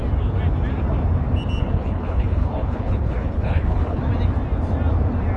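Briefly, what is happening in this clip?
Outdoor ambience on a soccer pitch: faint voices of players calling to one another over a steady low rumble, with scattered short sharp clicks.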